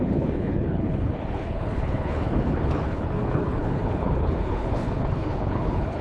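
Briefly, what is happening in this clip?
Heavy wind noise on the microphone over the 312 cc single-cylinder engine of a TVS Apache RR310 sportbike running along at road speed.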